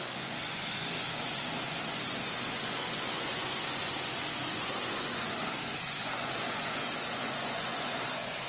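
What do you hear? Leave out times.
Kranzle K7 pressure washer lance spraying water onto a car's bodywork.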